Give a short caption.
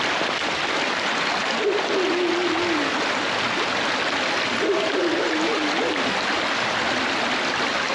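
Creek water running steadily over stones, with a distant dog barking now and then.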